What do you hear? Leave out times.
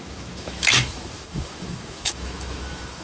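Hand pressing and stretching clear blue slime, making a loud, dense run of wet clicks and pops.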